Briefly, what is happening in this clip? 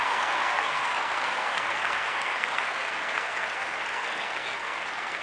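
Crowd applauding, the clapping gradually fading out.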